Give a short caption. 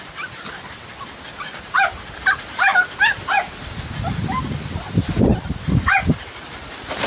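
Cavalier King Charles Spaniels barking in short, sharp, high yips, mostly in quick groups of two or three with pauses between.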